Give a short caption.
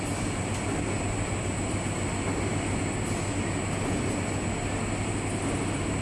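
Deep-fried dough stick (youtiao) frying line running: a steady mechanical rumble from its conveyor belts and chain-driven turning rack, with a constant thin high whine and a few faint clicks.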